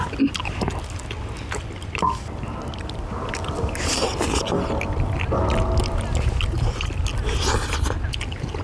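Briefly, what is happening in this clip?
People eating jjajang tteokbokki: chewing mouthfuls of rice cakes in black-bean sauce.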